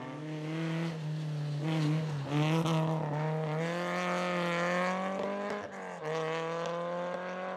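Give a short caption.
Rally car engines driven hard at close range: a Peugeot 205 rally hatchback revving high, the pitch climbing and dropping with each gear change and lift.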